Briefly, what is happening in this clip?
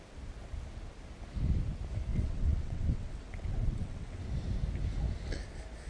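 Wind buffeting the moving camera's microphone.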